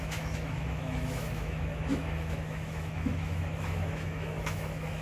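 Steady low background hum with rumble beneath it and a few faint clicks.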